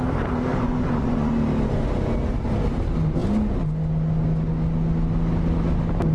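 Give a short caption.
Nissan 240SX (S13) drift car heard from inside the cabin.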